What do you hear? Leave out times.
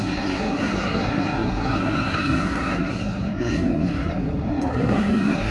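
Off-road truck engines revving hard as trucks race across loose sand.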